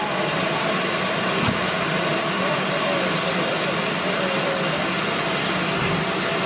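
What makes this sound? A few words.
steam locomotive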